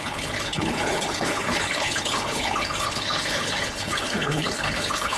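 Marine aquarium's circulating water running steadily, a constant trickling and bubbling hiss, with two small clicks about a second and one and a half seconds in.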